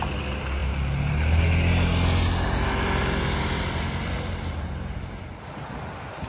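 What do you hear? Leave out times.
Road traffic passing on a snow-covered street.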